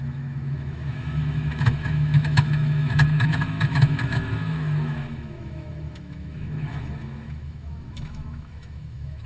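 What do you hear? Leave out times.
Drag car's engine idling steadily, heard from inside the cabin.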